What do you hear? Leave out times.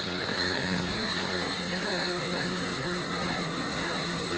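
Onboard sound of a Flite Test Nutball foam RC plane in flight: its electric motor and propeller running steadily, a low drone with a high whine over it, with rushing air noise.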